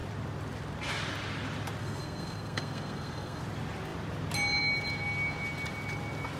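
A metal bell struck once about four and a half seconds in, its clear, high ringing tone fading slowly over about three seconds. It sounds over a steady low hum, with a short hiss early on and a low thump just before the end.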